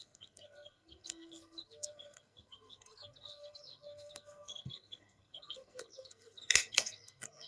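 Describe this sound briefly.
A small bird chirping in quick repeated runs of short, high chirps, over the rustle of banana leaves being handled. A few sharp clicks.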